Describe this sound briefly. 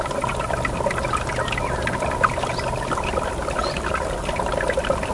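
River water trickling and babbling steadily, with many small splashes and drips.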